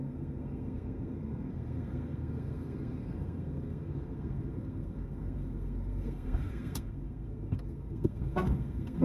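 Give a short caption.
Vehicle engines running steadily.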